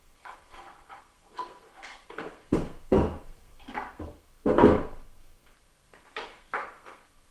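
A series of irregular knocks and clunks, like objects being handled and set down, the loudest a few heavy thuds about three and five seconds in.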